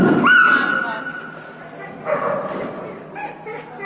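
A dog barking in high, drawn-out yips: two loud calls right at the start, the second held for about a second, and more barking about two seconds in.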